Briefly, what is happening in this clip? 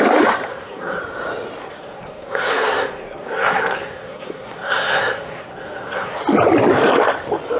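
Canoe paddle strokes in creek water.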